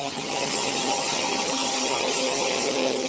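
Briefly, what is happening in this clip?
Angle grinder running at a steady high whine, its disc grinding along a welded seam in sheet steel.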